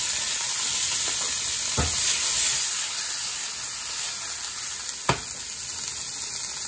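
Broccoli and garlic sizzling steadily in hot olive oil in a frying pan. The pan is tossed, with two short knocks, the louder one about five and a half seconds in.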